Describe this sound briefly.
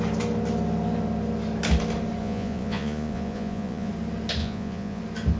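Low ringing tones of Tibetan singing bowls, slowly fading.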